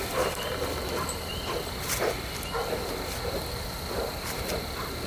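Black and Tan coonhound worrying a raccoon it has caught: faint, short, rough growling sounds about twice a second. A steady high insect trill runs behind them.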